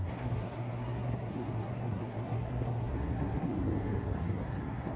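Steady vehicle noise: a low engine hum under an even haze of traffic.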